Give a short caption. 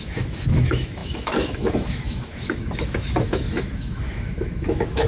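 Small cordless drill-driver running in short bursts as it drives a screw into a metal mounting bracket, with scattered knocks and clicks of the tool and screw being handled.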